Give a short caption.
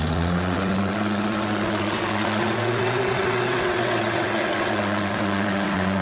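A lifted 4x4 off-roader's engine revving hard through deep mud and water, its pitch rising and falling with the throttle.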